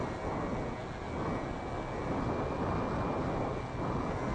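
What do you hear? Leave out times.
Onboard sound of a radio-controlled model Cessna Cardinal in flight: a steady, high motor whine over heavy wind rush.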